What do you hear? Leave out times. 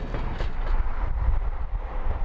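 Passenger coaches of a steam excursion train rolling past close by, their wheels clicking and clattering over the rail joints.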